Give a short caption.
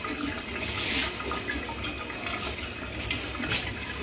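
Kitchen tap running into a stainless-steel sink while raw ribs are rinsed by hand, with scattered light knocks and splashes.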